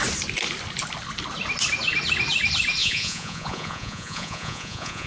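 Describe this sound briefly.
Spinning reel and rod being handled while a jig is worked: a few sharp clicks.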